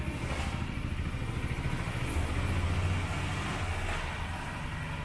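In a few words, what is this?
engine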